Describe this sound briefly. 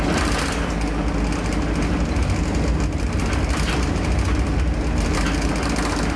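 Optare Solo midibus heard from inside the cabin: a steady engine drone and road noise while under way.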